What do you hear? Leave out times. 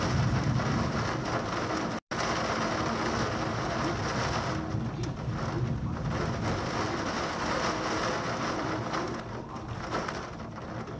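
Heavy thunderstorm rain pouring down steadily.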